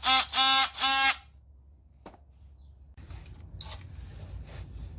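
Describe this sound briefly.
Atomic oscillating multi-tool with a carbide blade, buzzing in a few short bursts.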